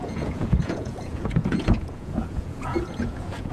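Irregular knocks and rattles of fishing gear and a landing net against a small boat, over a steady low rumble of water and wind around the hull.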